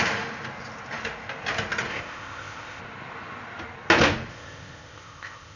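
Kitchen handling noise: a few sharp knocks and clatters, then one loud bang about four seconds in, like a door or cupboard shutting, over a steady low hum.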